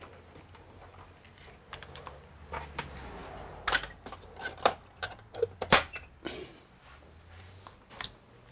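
Light clicks and knocks of tools and a laptop motherboard being handled on a workbench, most of them bunched together in the middle.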